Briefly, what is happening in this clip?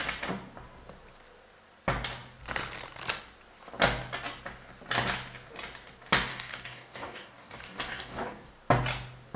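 Tarot deck being shuffled by hand close to the microphone.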